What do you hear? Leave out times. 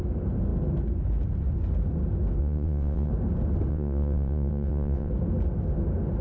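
Steady road-travel noise from riding along a road: a low rumble of wind and tyres.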